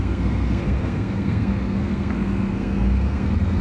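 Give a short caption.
Heavy earthmoving machinery at work: a diesel engine's steady low rumble with a few sharp knocks.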